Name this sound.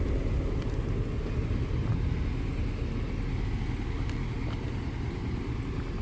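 excavator engine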